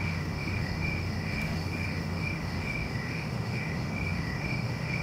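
Crickets chirping faintly in an even, repeating rhythm.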